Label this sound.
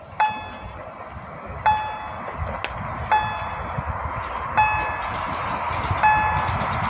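train, crossing bell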